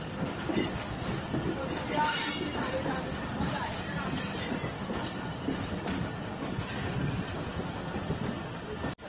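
Passenger train coaches running at speed, heard from on board: a steady rumble and clatter of wheels on the track. The sound cuts out for an instant near the end.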